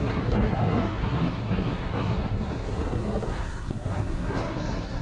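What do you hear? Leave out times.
Wind buffeting the microphone of a camera moving downhill at speed on a ski slope: a loud, steady rushing noise.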